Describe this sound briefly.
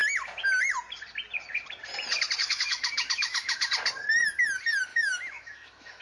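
Several songbirds singing and calling at once: overlapping chirps, short whistled notes that rise and fall, and rapid trills, one over another throughout.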